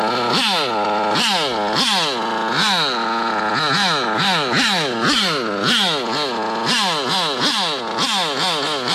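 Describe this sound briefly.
Picco nitro engine of a 1/8 GT8 on-road car (Mugen MGT7) breathing through a Reds EFRA 2113 tuned pipe, running high and loud. The car goes by and settles to a steady note.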